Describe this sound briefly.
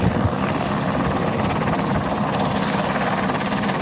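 Royal Navy Merlin HM2 helicopter's three turboshaft engines and rotor running loud and steady as it flies a low display.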